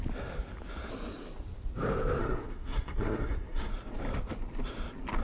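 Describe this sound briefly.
Mountain-bike rider breathing hard in short, regular breaths over the clatter and rattle of the bike on a rough dirt trail.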